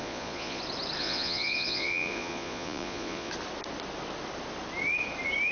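Wild birds singing: a fast, high trill about half a second in, and short whistled notes in pairs, twice. A single sharp click near the middle.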